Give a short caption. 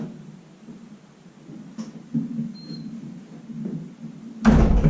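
Wooden knocks and bangs in a horse barn: a few light knocks.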